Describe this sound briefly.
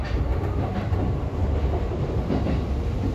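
Seibu Tamako Line electric commuter train running along the track, heard from inside the front car.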